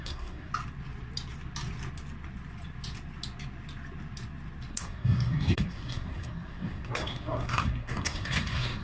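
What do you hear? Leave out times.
Close-up eating sounds of people chewing crispy deep-fried chicken and rice: many scattered sharp clicks and crunches, with light clinks of spoon and fork on plates.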